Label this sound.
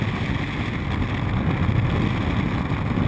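wind noise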